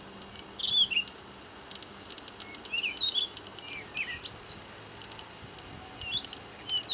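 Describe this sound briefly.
A steady, high-pitched drone of insects, with many short bird chirps and whistles scattered over it throughout.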